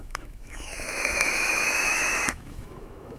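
A draw on a box-mod vape: a steady airy hiss of air through the atomizer, starting about half a second in and lasting about a second and a half.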